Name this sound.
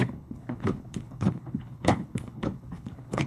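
slime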